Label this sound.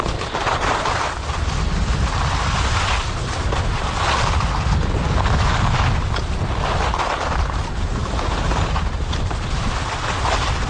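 skis on snow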